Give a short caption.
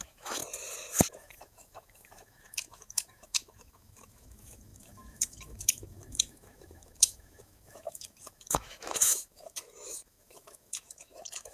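A person chewing and biting pork close to the microphone: a run of wet mouth clicks and crunches, with a few louder bites in between.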